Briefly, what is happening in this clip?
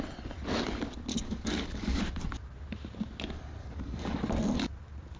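Metal buckles and tuck-lock clasps on a leather bag clinking, with leather straps scuffing, as the bag is handled and fastened; irregular clicks.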